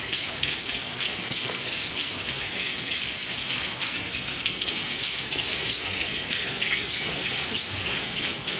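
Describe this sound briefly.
Vertical bottle washing machine running: water jets spraying inside its enclosure with a steady, rain-like hiss, and frequent sharp clicks from the glass bottles knocking together as they are fed through.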